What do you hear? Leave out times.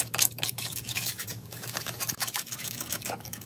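A metal-bladed paint scraper scraping flaking old green paint and grime off a rusted antique lathe casting, in many quick repeated strokes that come in bursts.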